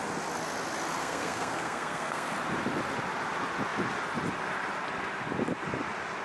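Steady rushing outdoor road noise, with a few soft low thumps between about three and six seconds in.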